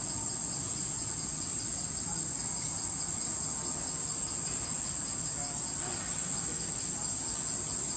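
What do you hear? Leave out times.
A steady, high-pitched insect drone, with a faint fast pulsing beneath the tone.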